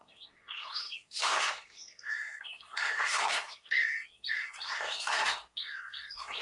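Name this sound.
water splash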